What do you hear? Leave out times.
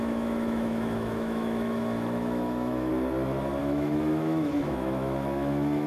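Aprilia RSV 1000 R's V-twin engine running hard on track, heard from the bike with wind rush.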